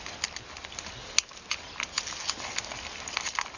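Two puppies eating together from a metal food bowl on gravel: irregular crunching and clicking, several a second, with one sharper click about one and a half seconds in.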